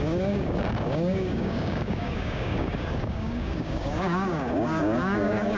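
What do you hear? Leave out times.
2024 KTM 250 SX two-stroke motocross bike running hard, its revs rising and falling over and over as the rider accelerates, shifts and rolls off, picked up close by a camera mounted on the bike.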